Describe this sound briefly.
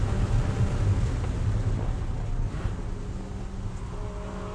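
Mazda Miata race car's four-cylinder engine heard from inside the cockpit, running hard at full throttle near 110 mph.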